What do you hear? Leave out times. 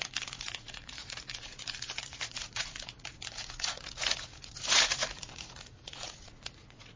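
Foil trading-card packs being torn open and crinkled by hand, with a cardboard box being handled, in irregular bursts of crackling.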